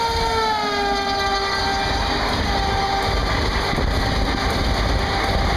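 A WAP7 electric locomotive's horn sounds as it passes close by, its pitch dropping as the locomotive goes by and fading over the next few seconds. Then comes the steady wheel-and-rail noise of the passenger coaches running past at speed.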